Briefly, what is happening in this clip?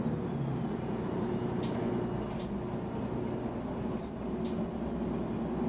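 Cabin sound of a Mercedes-Benz Citaro G articulated bus under way, its OM 457 hLA diesel and Voith automatic gearbox running with a steady low hum.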